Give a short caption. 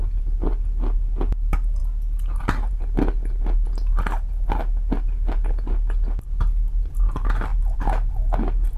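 Sawn chalk coated in clay paste being bitten and chewed close to a clip-on microphone: a dense, irregular run of crunches and chewing.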